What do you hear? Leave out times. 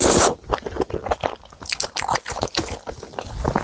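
Close-miked chewing of a mouthful of spicy stir-fried chicken (dakgalbi): a dense run of wet mouth clicks and crunching.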